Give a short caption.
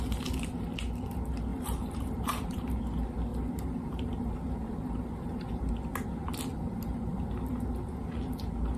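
Close-up chewing and crunching of crispy fried chicken, with many small crackles and mouth smacks as he bites and picks meat off the bone. It sits over a steady low hum.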